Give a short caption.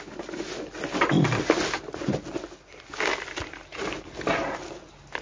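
Handfuls of tree-bark potting chips scooped from a cardboard box and dropped into a plastic plant pot: irregular rustling and crunching, several handfuls.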